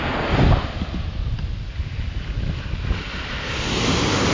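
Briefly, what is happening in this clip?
Wind gusting on the microphone.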